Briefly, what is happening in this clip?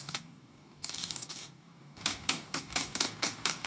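A wire whisk mixing whipped cream and condensed milk by hand in a stainless steel bowl.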